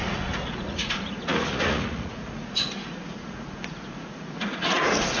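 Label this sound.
metal shelves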